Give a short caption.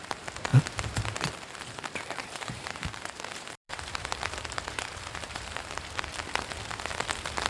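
Sleet and rain falling in a forest, a dense, faint patter of small ticks.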